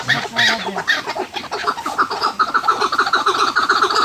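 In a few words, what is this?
chukar partridge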